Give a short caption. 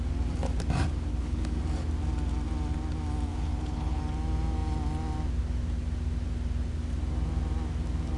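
German yellow jackets (Vespula germanica) buzzing in flight around their nest entrance.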